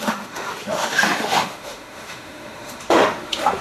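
Clear plastic packaging and cardboard rustling as an item is handled and pulled out of a shipping box, with one loud crinkle about three seconds in.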